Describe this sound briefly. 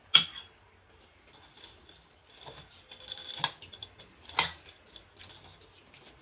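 Metal spoon clinking against ceramic bowls, about six sharp ringing clinks with light scraping and rattling between them, as food is spooned onto a dish of dry cat kibble.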